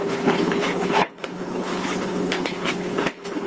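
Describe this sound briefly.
Plastic wrap crinkling and crackling in a dense run of small clicks as it is worked off a small product box, with a couple of brief pauses. A steady low hum runs underneath.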